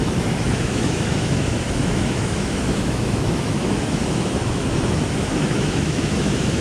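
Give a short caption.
Steady rush of flowing river water, an even noise that does not let up.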